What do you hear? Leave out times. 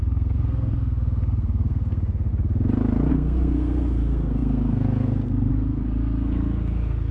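Off-road vehicle engine running under way along a trail, its pitch rising and falling a little with the throttle.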